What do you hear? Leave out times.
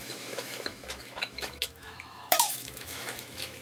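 A person chewing a mouthful of cheese pizza, with many small irregular mouth clicks and smacks.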